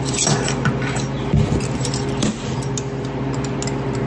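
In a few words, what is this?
measuring spoons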